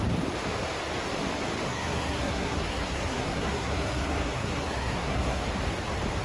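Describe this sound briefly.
River rapids rushing over boulders: a steady roar of white water.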